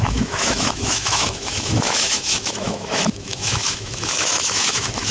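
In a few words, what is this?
plastic wrap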